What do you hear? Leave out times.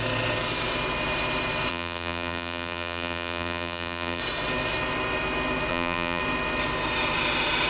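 Wood lathe running with a steady motor hum while a hand-held turning tool cuts a spinning hardwood duck-call blank.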